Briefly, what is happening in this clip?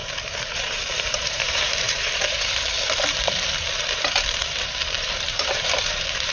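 Chicken frying and sizzling in the pan of a Trangia camping stove, with scattered light clicks of metal tongs stirring and turning it.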